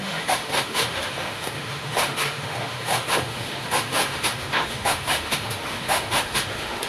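Knife slicing through a green banana tree trunk, repeated crisp cuts about two or three a second as the stem is chopped into thin rounds for animal feed.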